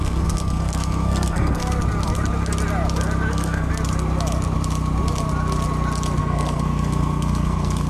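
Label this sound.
vehicle engine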